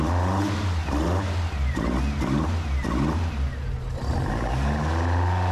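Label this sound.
car engine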